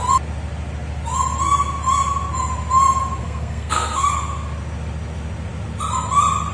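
Baby macaque giving repeated high, level coo calls: a brief one, then about four in a quick run, then two more spaced apart.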